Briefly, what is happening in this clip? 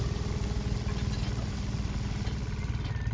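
Small motor of a miniature model rice thresher running steadily as its drum spins and strips rice stalks, with a couple of single clicks.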